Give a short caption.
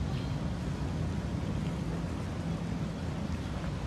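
A ferry's diesel engines running with a low steady drone over a steady wash of background noise.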